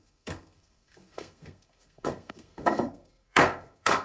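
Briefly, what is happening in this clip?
Pole lathe turning in reverse.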